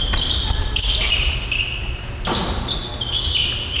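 Basketball shoes squeaking on a wooden gym floor during play: many short, high-pitched squeaks in two flurries. There is one thud, likely the ball on the floor, about halfway through.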